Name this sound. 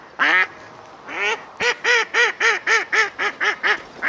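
duck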